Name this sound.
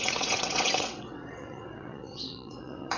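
pouring water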